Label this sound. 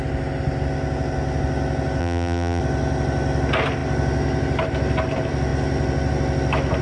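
truck engine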